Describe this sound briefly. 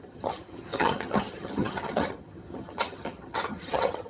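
Handling noise: scattered bumps, rustles and clicks as a person settles into an office chair and picks up a round plastic push-button from a desk.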